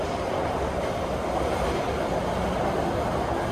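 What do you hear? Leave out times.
A rail vehicle running close by: a rolling rumble that grows steadily louder.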